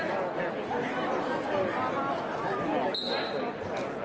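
Many voices talking at once in a crowded gymnasium, a steady babble of spectators. A little after three seconds in, a brief high steady tone cuts through, like a short whistle.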